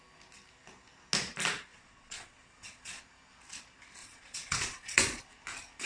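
Plastic toy train cars cracking and clattering under a stiletto heel: a few sharp cracks and clicks about a second in, then a louder run of cracks between about four and five seconds in.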